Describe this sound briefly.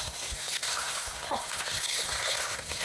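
Water from a garden hose pouring and splashing onto a pile of stones, a steady trickling rush.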